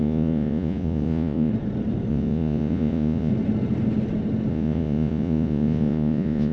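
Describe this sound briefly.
Bobcat E42 mini excavator's diesel engine running steadily under work, heard from inside the operator's cab.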